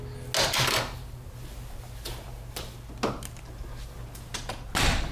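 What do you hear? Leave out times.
A few sharp knocks and clicks.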